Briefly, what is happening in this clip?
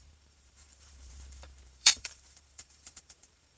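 Keokuk chert preform being pressure flaked with a copper-tipped flaker.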